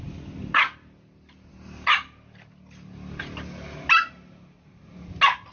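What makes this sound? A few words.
dog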